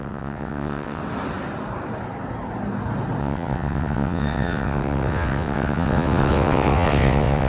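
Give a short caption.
Road traffic on a street.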